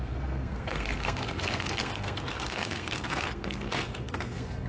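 Parcel packaging crinkling and rustling as it is torn open by hand, with one sharp click about four seconds in.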